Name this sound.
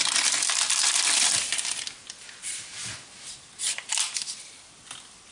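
plastic bag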